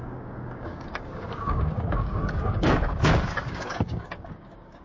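A car collision heard from inside the car: steady road noise, then about three seconds in two heavy impacts with crunching and clattering, trailing off into scattered rattles.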